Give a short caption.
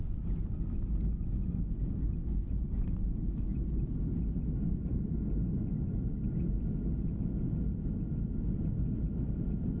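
Jet airliner's cabin noise during the landing rollout: a loud, steady roar of engines and rolling wheels.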